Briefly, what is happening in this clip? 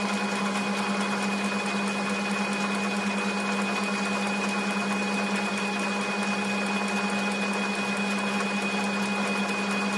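South Bend lathe running under power, a steady hum with a high whine in it, while the parallel thread is chased.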